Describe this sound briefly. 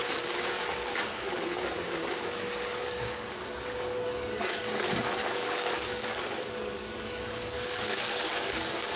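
Upright vacuum cleaner running with a steady motor whine while sucking up a pile of hair, small rubber bands and grit from a rug: the debris rattles and crunches irregularly through the machine.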